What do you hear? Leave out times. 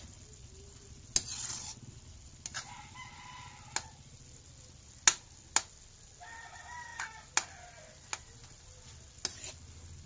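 Metal spatula scraping and clinking against a wok as fried tofu and pork are stirred, in irregular sharp clicks, over a faint steady sizzle from the pan.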